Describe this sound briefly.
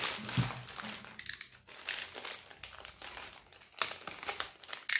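Plastic courier mailer bag crinkling and rustling as it is handled and pulled open, in irregular bursts.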